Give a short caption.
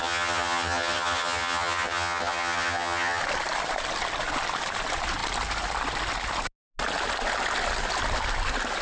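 Steady rush of water flowing from a plastic siphon pipe that draws from the river with no pump or electricity.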